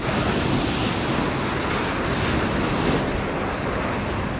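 Small waves breaking and washing over the stone blocks of a jetty, a steady rushing surf that swells a little in the middle.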